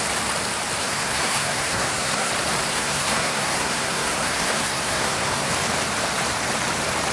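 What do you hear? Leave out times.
Small stream swollen with spring run-off, rushing steadily over and around a fallen log in a short foaming cascade.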